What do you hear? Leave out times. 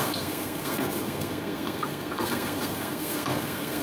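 Hands kneading a stiff sabudana-and-potato dough in a stainless steel bowl: irregular light clicks and knocks on the steel, some with a short metallic ring, over a faint steady background.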